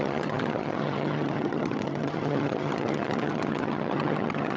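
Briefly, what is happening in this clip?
Large aerial fireworks display: a continuous, dense barrage of bangs and crackling bursts with no break.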